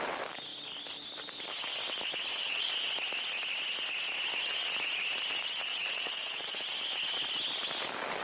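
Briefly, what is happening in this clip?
Wind rushing past a camera mounted on a flying RC plane.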